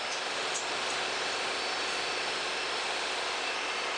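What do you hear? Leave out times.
Portable table saw running, its blade cutting into a wooden dowel that is rotated by hand in a plywood jig so that it is shaved round to size. A steady motor whine with the rasp of wood being cut throughout.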